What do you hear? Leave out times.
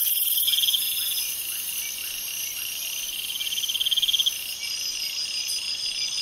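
Insects calling.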